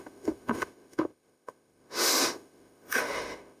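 A woman sniffing once through her nose, a short breathy burst a little past halfway, among a few faint small clicks, with one sharper click just after.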